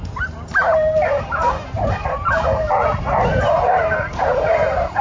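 A pack of rabbit hounds baying and yelping, several voices overlapping without a break: the dogs in full cry on a rabbit's trail through the brush.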